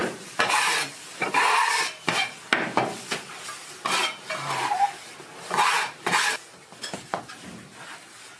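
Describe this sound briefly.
A metal bench scraper chopping through dough and knocking and scraping on the work table.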